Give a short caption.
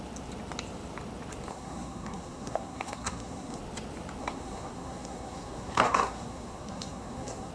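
Close-up mouth sounds of a man eating chicken wings and licking his fingers: scattered small wet clicks and lip smacks over a steady background hiss.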